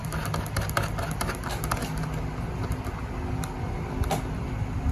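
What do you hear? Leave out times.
Small scattered clicks and scratches of fingers screwing a brass hex nut onto the threaded shaft of a wall clock movement, tightening it down against the dial face.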